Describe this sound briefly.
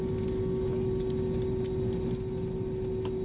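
Cabin noise of an Airbus A320-family jet taxiing after landing: a steady low rumble from the engines and wheels under a constant mid-pitched hum. Scattered light clicks and rattles come from the cabin.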